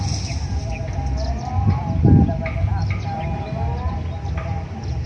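Rural outdoor ambience with scattered short bird chirps over a steady low rumble and faint wavering tones. A single dull bump comes about two seconds in.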